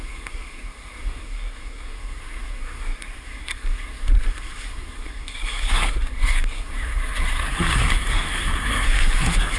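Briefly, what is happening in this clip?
Skis sliding over snow, a swishing hiss that swells in surges with the turns, over the rumble of wind buffeting the microphone.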